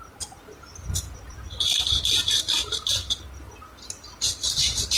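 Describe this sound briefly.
A thin hand tool scraping back and forth on the wire leads of a Lexus LS 430 alternator's stator, cleaning them for soldering.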